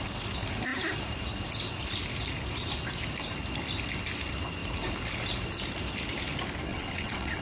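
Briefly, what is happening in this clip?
Domestic ducklings peeping in many short high notes.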